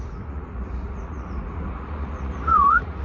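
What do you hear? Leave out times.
Small songbirds chirping high in pitch.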